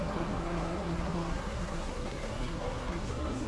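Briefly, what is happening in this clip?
2007 VW GTI's turbocharged 2.0-litre four-cylinder engine heard from inside the cabin while lapping a track, its pitch rising and falling as it accelerates and lifts for corners, over steady wind and road noise.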